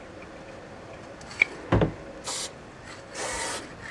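Low-pressure Sigma spray paint can fitted with a German Outline #1 cap, sprayed in two hissing bursts: a short one for a dot, then a longer one of about half a second for a line. A couple of sharp clicks come just before.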